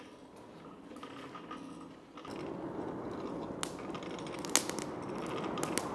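Hand-cranked forge blower: about two seconds in its gears start turning and air begins rushing into a freshly lit kindling fire. Sharp pops and crackles come from the burning wood.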